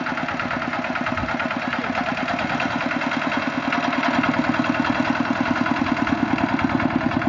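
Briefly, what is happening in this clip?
Single-cylinder diesel engine of a two-wheel walking tractor running under load as it drags a loaded trailer through deep mud, a steady fast chugging.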